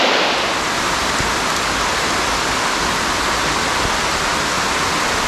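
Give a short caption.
Steady rushing of a small waterfall on a stream.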